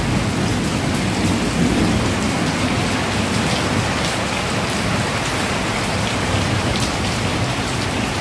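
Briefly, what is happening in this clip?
Heavy rain pouring steadily on corrugated metal roofs and a waterlogged courtyard.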